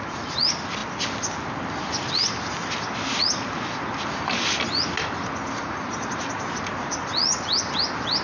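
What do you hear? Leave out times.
Small birds chirping, many short upward-sliding chirps repeated throughout. A few sharp wooden knocks cut in.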